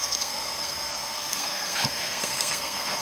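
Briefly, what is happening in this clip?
Crickets chirring steadily at night in a high, even chorus.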